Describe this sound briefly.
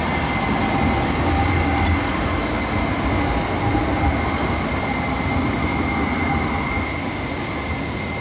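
A CAF Urbos 3 light rail tram running past.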